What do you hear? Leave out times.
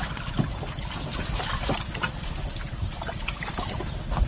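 Water splashing and trickling as hands pick through a net of prawns in shallow water, with scattered small clicks and taps.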